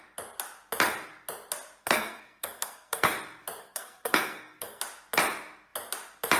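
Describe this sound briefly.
Celluloid-type table tennis ball in a continuous solo rally against an MDF rebound backboard.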